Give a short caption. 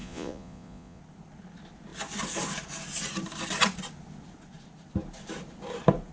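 Wooden case of a 1974 Wharfedale XP cassette deck being lifted off its metal chassis and handled: wood rubbing and sliding.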